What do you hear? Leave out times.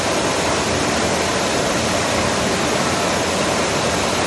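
Steady, even rushing noise of a large milling machine running while its milling head traverses along the column, with no distinct tones or knocks.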